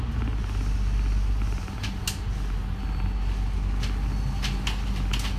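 City bus engine running, heard from inside the passenger cabin, with the level dipping briefly about one and a half seconds in. Sharp creaks and rattles from the bus interior come through several times over the hum.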